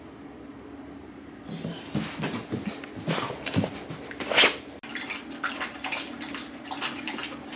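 Golden retriever lapping from a stainless steel bowl: wet, uneven laps a few times a second, starting about one and a half seconds in after a steady low hum.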